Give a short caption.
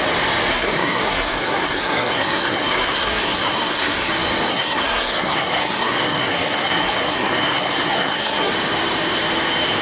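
Dash 8 Q300's Pratt & Whitney PW123 turboprop engines running down at shutdown: a loud, steady rushing whine.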